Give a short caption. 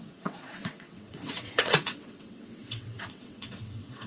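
Scattered light clicks and taps of metal ring terminals and wiring being handled on a vehicle ground screw.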